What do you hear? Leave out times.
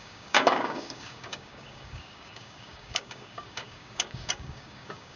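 Metal handling noises from an engine's mechanical cooling fan being worked loose from the water pump pulley after its last bolt is out.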